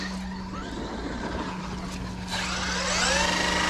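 Traxxas Maxx 4S RC monster truck's electric motor and drivetrain spinning the wheels up in the air, a whine that rises steadily in pitch over the last second and a half, over a low steady hum.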